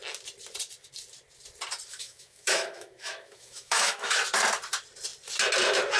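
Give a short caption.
Cordless drill-driver run in three short bursts driving screws into steel drywall profiles.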